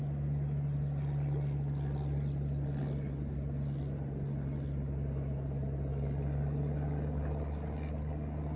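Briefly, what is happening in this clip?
A motorboat's engine runs steadily with a low hum that slowly fades away over the clip.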